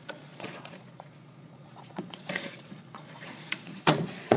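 A sharp click as the Roland W-30 workstation is switched on, followed by scattered small clicks and handling knocks, with two louder knocks near the end. A low steady hum runs underneath and dies away about three seconds in.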